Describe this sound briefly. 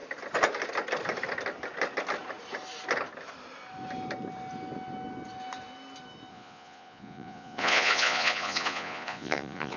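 Forklift on the move.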